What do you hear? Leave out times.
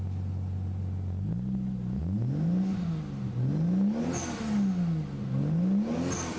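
Toyota 2JZ-GTE twin-turbo inline-six being revved in repeated blips.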